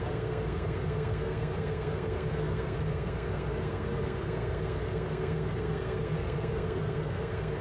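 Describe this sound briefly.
Steady background hum with a faint constant tone and low rumble, with no distinct events: room tone.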